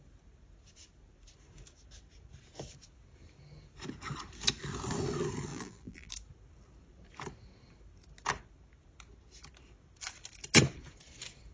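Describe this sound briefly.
Paper washi tape being handled on a planner page. It is peeled and torn.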